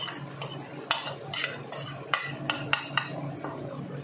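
Steel spoon clinking and scraping against a plate and the rim of a cooking pot as spices are tipped in: about eight sharp metallic clinks in the first three seconds or so, then quieter. A low steady hum runs underneath.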